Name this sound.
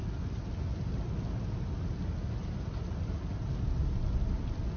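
rain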